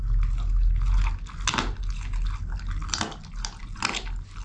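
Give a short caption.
Belgian Shepherd Groenendael chewing a chicken drumstick, the bone crunching in a dense, irregular run of sharp cracks.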